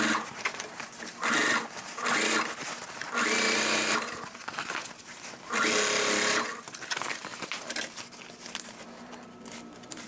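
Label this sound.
sewing machine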